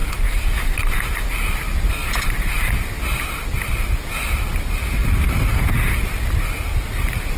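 Wind buffeting the microphone in a low rumble, with a few sharp clicks and scrapes of hands and boots on limestone as the climber scrambles up rock.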